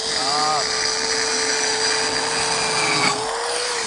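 Rotorazer Platinum compact circular saw running at a steady high whine while cutting a curve through a rug, its blade set to a very shallow depth. The pitch rises slightly near the end.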